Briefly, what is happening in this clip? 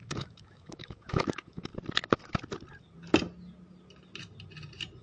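Pliers and a side cutter clicking, tapping and clattering against a transistor amplifier circuit board and its components, in irregular sharp clicks.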